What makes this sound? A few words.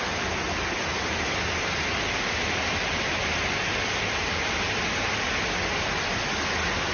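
rain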